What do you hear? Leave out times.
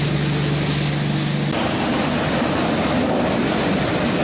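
High-pressure water spray washing down a tracked excavator, a steady hiss of water with a continuous engine hum underneath.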